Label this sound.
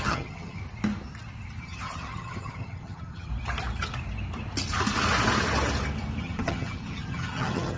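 pouring water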